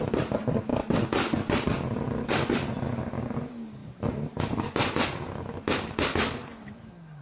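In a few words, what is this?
car exhaust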